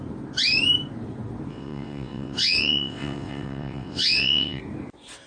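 Male red mosaic canary giving three short rising chirp calls, about two seconds apart.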